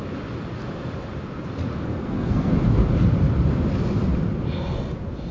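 Wind buffeting the microphone: a low rumble that swells about halfway through and eases off near the end.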